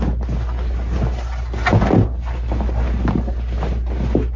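Fabric rustling as a garment is unfolded and handled, with a single thump about two seconds in and a lighter knock near the end.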